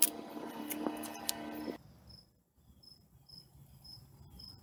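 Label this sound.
cricket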